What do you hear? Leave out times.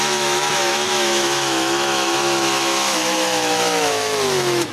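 Pulling engines at full throttle. First a pulling tractor's dense rumble.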